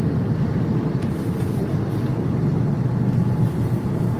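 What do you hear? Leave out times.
Steady low rumble of a car's running engine and the surrounding traffic, heard from inside the cabin of a car crawling in a traffic jam.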